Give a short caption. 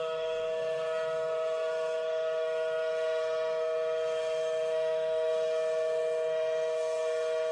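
Federal Signal Model 7T outdoor warning siren sounding the alert signal, a steady unwavering tone.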